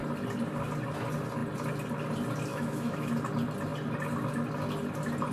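Compact Cook Elite multicooker's motor running steadily with an even hum, its blade churning a liquid mix of red wine, browned onion and flour in the bowl.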